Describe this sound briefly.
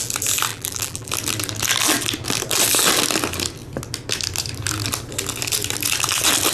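Foil trading-card pack wrappers (2019 Topps Chrome jumbo packs) being torn open and crinkled by hand, in irregular bursts of crackling with short pauses.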